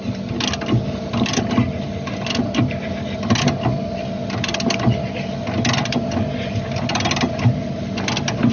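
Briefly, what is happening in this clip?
Ratchet spanner clicking irregularly as a loosened brake caliper bolt is wound out by hand, over a steady background hum.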